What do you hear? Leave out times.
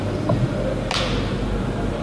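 Plastic handling clicks as a funnel is lifted off a plastic soap bottle and a pump dispenser top is fitted and screwed on: a soft knock, a sharp click, a quick run of small clicks.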